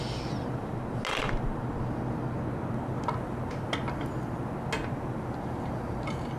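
Small objects being handled on a cluttered tabletop: one sharp knock about half a second in, then a handful of light clicks and taps as things are picked up and moved, over a steady low hum.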